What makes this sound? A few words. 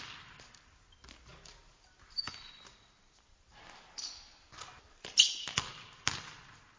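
basketball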